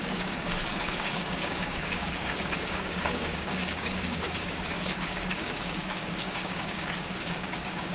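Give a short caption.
Steady hard rain falling on a leafy tree, a dense even patter with scattered louder drops.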